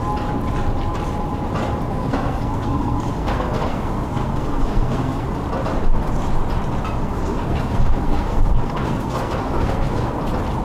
ул. 50-летия ВЛКСМ, Челябинск, Челябинская обл., Россия - Chelyabinsk, Russia, evening, passers-by walking in the snow, passing cars
Chelyabinsk, Russia, evening, passers-by walking in the snow, passing cars
recorded Zoom F1 + XYH-6